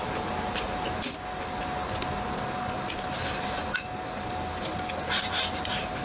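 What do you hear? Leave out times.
Close-miked eating: chopsticks clicking and scraping against a ceramic bowl and mouthfuls of rice, greens and braised pork being chewed, with many short sharp clicks throughout.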